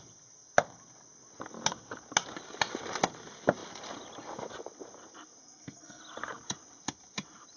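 Machete blade chopping and shaving a bamboo strip: irregular sharp knocks, about a dozen, thicker in the first half. Insects drone steadily throughout.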